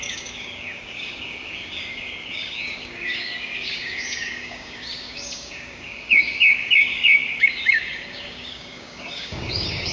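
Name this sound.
bird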